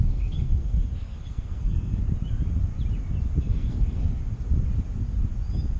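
Wind buffeting the microphone in an uneven low rumble, with scattered bird chirps behind it.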